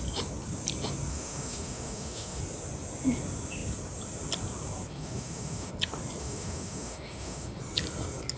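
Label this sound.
cicada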